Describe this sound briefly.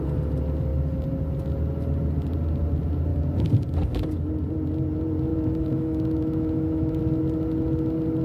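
Car engine and road rumble heard from inside the cabin while driving slowly, the engine hum rising and falling in pitch with speed.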